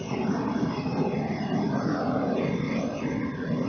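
Handheld gas torch burning with a steady rushing hiss as it is passed over wet poured acrylic paint, the usual way of popping air bubbles and bringing up cells.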